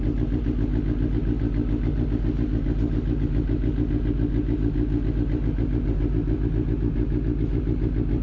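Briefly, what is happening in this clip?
2021 Kawasaki ZX-10RR's inline-four engine idling steadily through an Arrow full titanium race exhaust, just after its first start on a newly installed MoTeC M1 ECU.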